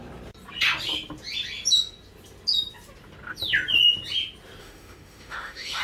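A steady low hum of an aquarium filter that cuts off about half a second in, then scattered short high chirps and squawks with gliding pitch, like bird calls.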